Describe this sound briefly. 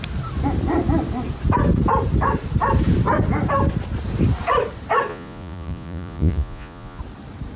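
Puppies yipping and barking in short, high yelps.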